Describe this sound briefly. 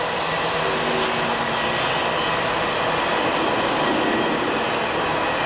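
Freight train rolling past, a loud, steady rumble of its wheels on the rails.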